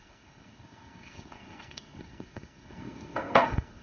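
Kitchen utensil clinking and scraping against a container, as bouillon paste is measured out, with faint light clicks and one louder scraping clatter about three and a half seconds in.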